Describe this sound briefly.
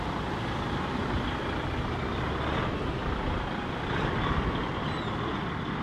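DAF XF tractor unit without a trailer driving past.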